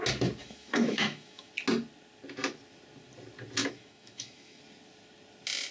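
Handling knocks and clicks from a small plastic NAS enclosure as it is turned over and set down on a wooden bench, with a short rustle about five and a half seconds in.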